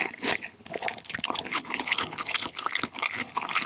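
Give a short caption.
Close-miked eating of jjamppong noodles.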